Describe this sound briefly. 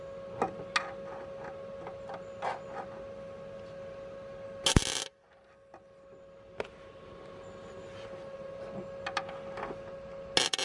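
MIG welder tack-welding a seized-out captive engine-mount nut into a car's chassis rail.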